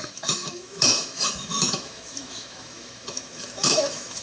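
Slime being stretched and dripped onto a table, giving a few sharp sticky clicks and pops, the loudest about half a second in and again about three and a half seconds in.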